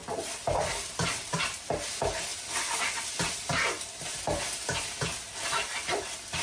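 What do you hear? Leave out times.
Eggs sizzling in hot oil in a non-stick wok while a spatula stirs and breaks them up into scrambled egg, with many sharp taps and scrapes of the spatula against the pan.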